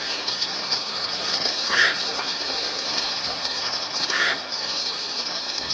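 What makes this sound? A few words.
animal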